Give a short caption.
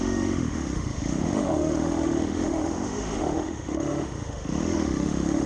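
Off-road motorcycle engine running hard along a rough dirt trail, its revs rising and dropping again and again with throttle and gear changes. Scattered knocks come from the bike over the stony, rutted track.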